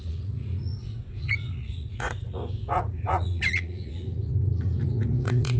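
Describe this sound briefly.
Javan myna chattering.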